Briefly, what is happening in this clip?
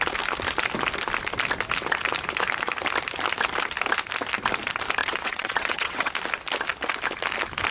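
Audience applauding steadily: many hands clapping together.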